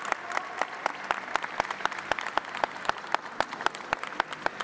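Spectators applauding, with sharp claps in a steady rhythm about four a second over the general applause, dying away near the end.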